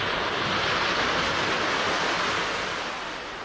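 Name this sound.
ocean waves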